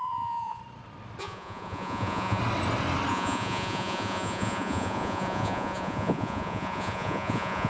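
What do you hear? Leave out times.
Sirens of a police motorcycle escort, several at once.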